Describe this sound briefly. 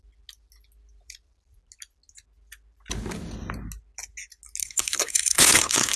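Thin clear plastic piping bags of soft clay crinkling and crackling as hands squeeze and pull them open to push the clay out.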